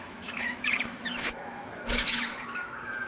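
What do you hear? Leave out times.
Pet budgerigars chirping and squawking, a busy, irregular run of short chirps and harsher calls.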